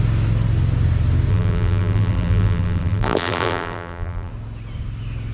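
A single shot from a Pedersoli Liegi screw-barrel black-powder percussion-cap derringer about two and a half seconds in: a sharp crack with a short ringing tail. A steady low rumble runs underneath and fades just after the shot.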